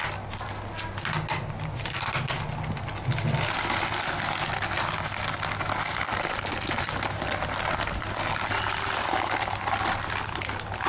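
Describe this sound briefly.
Plastic courier mailer bag crinkling in the hands as it is pulled and torn open at its sealed edge, with irregular crackles and a few sharper rips.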